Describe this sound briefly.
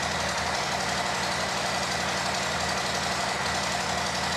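Harley-Davidson Heritage Classic's Milwaukee-Eight 114 V-twin idling steadily through Cobra aftermarket pipes, just after being started.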